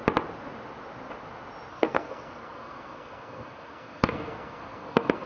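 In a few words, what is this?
fireworks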